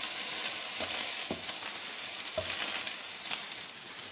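Chicken pieces sizzling in hot fat in a frying pan as they are lifted out, a steady hiss with a few light knocks of the utensil against the pan.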